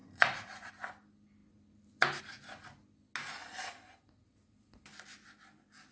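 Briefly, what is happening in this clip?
Chef's knife chopping bell peppers on a wooden cutting board.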